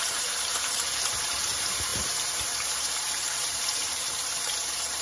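Chicken thighs searing skin side down in hot canola oil in a stainless steel skillet: a steady sizzle of frying fat, with a few faint low knocks around the middle.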